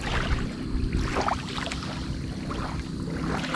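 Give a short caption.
Small waves lapping at a sandy lakeshore in short irregular splashes, over a faint low steady hum.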